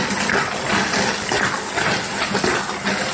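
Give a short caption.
Wooden spatula stirring rolled oats into a wet vegetable mixture in a pan, a soft scraping with a few sharp knocks against the pan.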